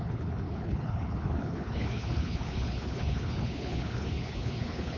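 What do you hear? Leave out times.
PDQ LaserWash 4000 touchless car wash spraying high-pressure water from its overhead arm onto a car.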